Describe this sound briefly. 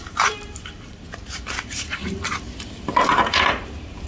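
A deck of tarot cards being shuffled by hand: irregular papery rustles and soft card clicks.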